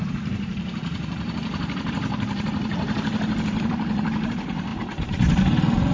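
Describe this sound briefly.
Outboard motor of a nearby boat running steadily.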